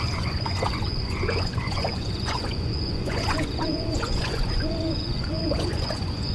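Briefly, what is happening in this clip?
Frogs croaking in short clusters over a steady, high, pulsing trill, with scattered small clicks and splashes.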